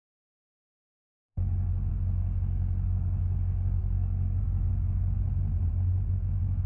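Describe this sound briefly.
Diesel pickup truck engine at full throttle on a quarter-mile drag pass, its pitch climbing and dropping back at each gearshift. After a sudden break.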